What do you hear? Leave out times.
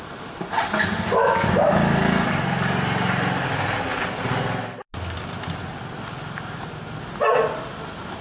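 A dog barking in short single barks.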